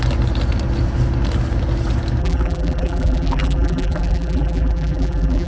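Steady low hum of an idling car heard from inside the cabin, with faint small clicks and rustling from small items handled in the hands.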